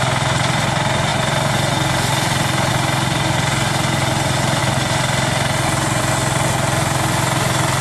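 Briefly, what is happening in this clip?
Mini rubber-track combine harvester running while it cuts and threshes wheat: a loud, steady engine-driven machine noise.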